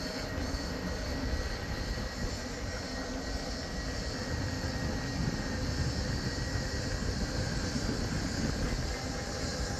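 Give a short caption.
Steady wind and rolling road noise from moving along a paved street: a low rumble with hiss.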